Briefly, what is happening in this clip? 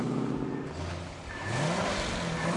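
A Ford Mustang drives past with its engine running.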